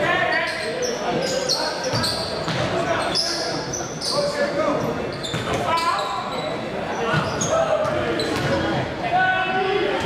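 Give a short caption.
A basketball being dribbled on a hardwood gym floor, with repeated bounces among the shouts and talk of players and spectators in a large echoing gymnasium.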